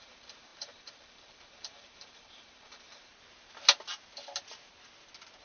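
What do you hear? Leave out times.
Light handling noise from fitting motorcycle fork legs and clip-on handlebars into the yokes: faint scattered small clicks and taps.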